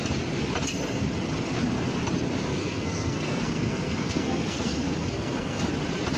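Fuel tank wagons of a freight train rolling past at close range over a railway switch. Steel wheels rumble steadily on the rails, with scattered clacks as they cross the switch joints.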